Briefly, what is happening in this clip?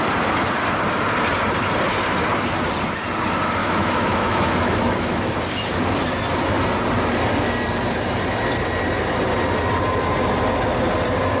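A freight train of tank cars rolls past, shoved by a pair of EMD SD40-2 diesel locomotives.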